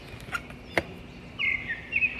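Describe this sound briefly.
Birds chirping in short, quick repeated trills against a steady background hiss, mixed with light clicks and a couple of sharp knocks from knives and plastic packaging being handled.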